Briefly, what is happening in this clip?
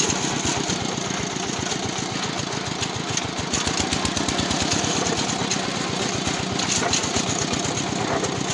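Single-cylinder diesel engine of a two-wheel walking tractor running steadily while under way, a rapid, even chug of firing pulses.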